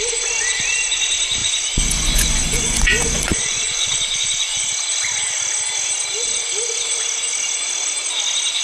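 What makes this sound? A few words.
frogs and insects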